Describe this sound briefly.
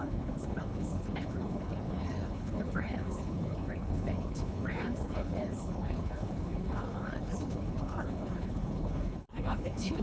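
Steady low rumble of vehicle cabin noise, with paper and a gift bag rustling as things are taken out.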